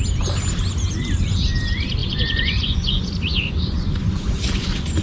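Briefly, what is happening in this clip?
Small birds chirping and trilling on and off over a steady low outdoor rumble.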